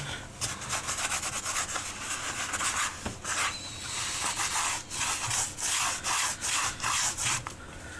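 Shirt fabric rubbed and dabbed against a stretched painting canvas in a run of quick, scratchy strokes, lifting off wet paint to leave a pattern.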